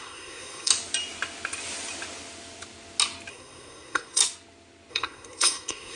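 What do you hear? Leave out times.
Metal hand tools clicking and clinking against bolts and parts in the open gear case of a Kipor 186 diesel engine as it is taken apart with a socket wrench: irregular sharp clicks.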